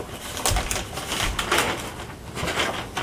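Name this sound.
newspaper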